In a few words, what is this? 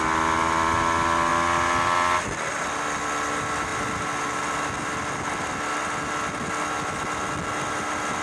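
motorcycle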